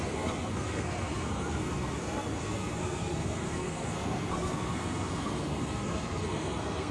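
Shopping cart rolling steadily over a hard polished mall floor, its wheels making a continuous rumbling noise. A brief sharp click sounds near the end.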